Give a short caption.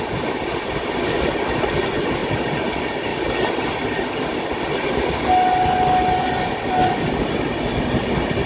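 Moving passenger train of the 12009 Shatabdi Express heard from an open coach door: steady running noise of wheels on rail with wind rushing past.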